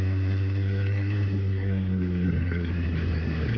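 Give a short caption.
A small race car's engine heard from inside the cabin, running loud and hard around a track. The engine note shifts in pitch several times as the throttle and gears change.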